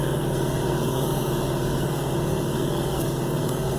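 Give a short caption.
Cat purring steadily, a low continuous rumble that swells and eases with each breath, while an adult cat licks a kitten's head.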